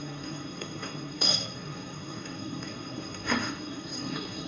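Metal spoon stirring flour in a glass mixing bowl and clinking against the glass twice. The first clink, about one and a half seconds in, is the louder and rings briefly; the second, near three and a half seconds, is duller.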